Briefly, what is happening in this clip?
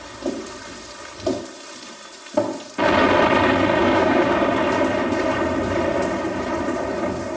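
Rain falling in a thunderstorm.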